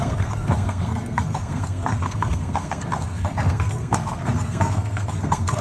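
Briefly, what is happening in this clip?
A horse's hooves clip-clopping steadily as it pulls a carriage.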